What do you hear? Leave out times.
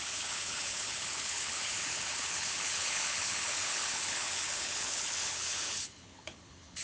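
Badger airbrush spraying paint in a steady hiss.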